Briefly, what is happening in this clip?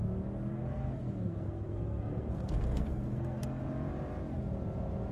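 2019 Ram 1500's 5.7-litre Hemi V8 at full throttle, heard from inside the cab, accelerating hard from about 28 mph to past 60 mph.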